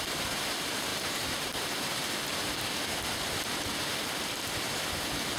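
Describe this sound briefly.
Steady hiss of light rain falling on the leaves of the woods.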